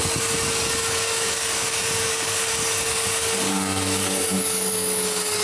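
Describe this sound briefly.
Electric drill in a drill stand, a carbide-tipped multi-purpose bit boring through a hardened steel file.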